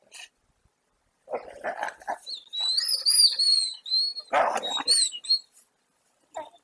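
Wolves whining in high, wavering tones for about three seconds, broken twice by short, rough snarls as they jostle muzzle to muzzle.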